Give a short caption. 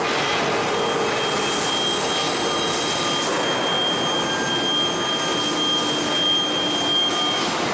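Rebar induction heating line running: a steady, loud industrial noise with a high steady tone that drops out briefly a couple of times, and lower hums beneath it.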